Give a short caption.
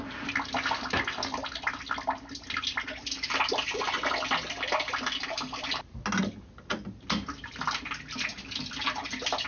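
Water draining from a cut PEX supply line and splashing into a plastic bucket.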